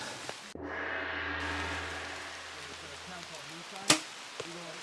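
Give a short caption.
Bow shot.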